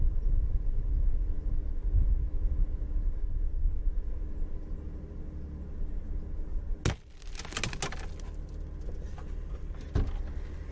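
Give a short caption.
Jeep Cherokee XJ driving on a dirt road: a steady low rumble of engine and tyres.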